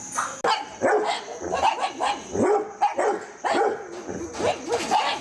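A dog barking and yipping in a quick run of short calls, two or three a second, which cuts off suddenly near the end.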